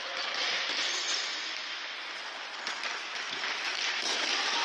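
Busy din of a children's indoor futsal game: scattered knocks of ball kicks and feet on the court over a steady, echoing noise of the hall.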